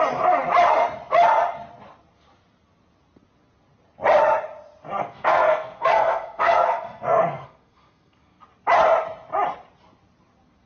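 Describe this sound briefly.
A large dog barking repeatedly in three runs of loud barks with short silent pauses between them. It is barking at a woman who is pretending to hit a child, as a protective warning.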